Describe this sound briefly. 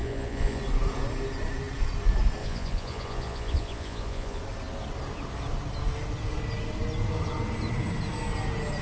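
Distant whine of a four-engine foam RC plane's electric motors and propellers in flight, a steady drone that drifts slowly in pitch as it flies around.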